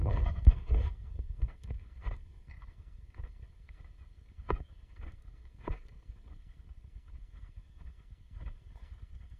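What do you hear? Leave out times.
Footsteps and handling knocks from walking with a handheld action camera.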